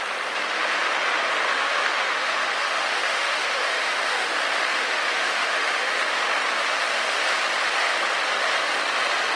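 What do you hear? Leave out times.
Light aircraft's piston engine and propeller running at taxi power.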